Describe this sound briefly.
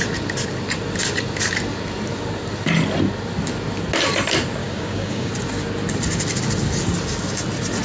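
Rapid scratchy rubbing strokes, in stretches, as the dust-fouled key and IR-sensor board of a Samsung LED TV is scrubbed clean; the dust is suspected of causing the TV's fault.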